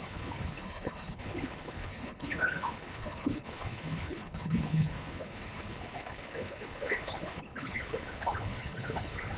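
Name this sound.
insect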